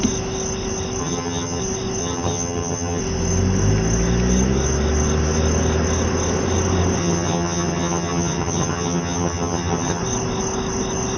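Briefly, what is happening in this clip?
Night insects, crickets, chirring steadily in a fast, even pulse, with a faint steady hum underneath.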